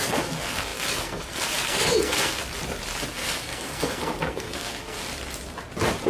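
Clear cellophane gift wrapping rustling and crinkling as it is handled, in uneven bursts.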